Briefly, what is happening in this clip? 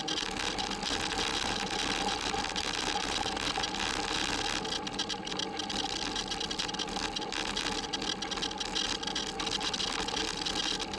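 Bicycle riding over a bumpy dirt forest track, heard through a bike-mounted camera: steady rumbling tyre noise and constant small rattles and jolts of the bike and camera mount.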